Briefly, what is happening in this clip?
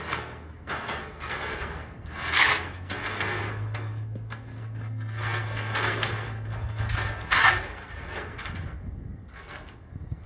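Steel Core 4-ton come-along cable winch being ratcheted by hand.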